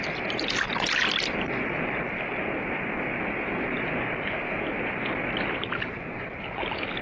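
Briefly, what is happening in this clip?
Steady rush of river rapids.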